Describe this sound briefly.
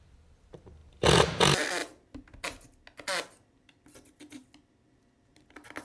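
Cordless drill driver backing screws out of masonite stage-floor sheets, its motor running in many short bursts with clicks and rattles between them.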